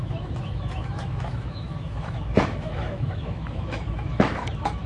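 Free-range chickens clucking while they forage, over a steady low background noise. Two short, sharp sounds stand out, about two and a half and four and a half seconds in.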